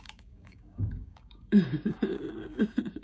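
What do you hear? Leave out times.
Biting into and chewing a chocolate-coated It's-It ice cream sandwich (oatmeal cookies around mint ice cream).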